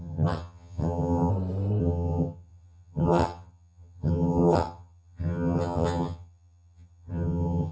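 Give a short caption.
Dog play-growling and grumbling.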